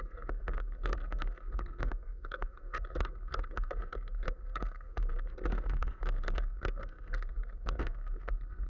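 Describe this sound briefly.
A bicycle ridden over a bumpy dirt trail covered in dry leaves, heard through an SJ4000 action camera mounted on the bike: a constant low rumble of vibration and wind on the microphone, the hiss and crunch of tyres rolling through the leaves, and frequent clattering knocks and rattles as the bike jolts over bumps.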